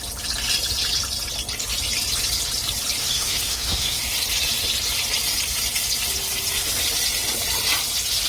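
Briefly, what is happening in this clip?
Spring rolls deep-frying in hot oil: a steady sizzle with fine crackling.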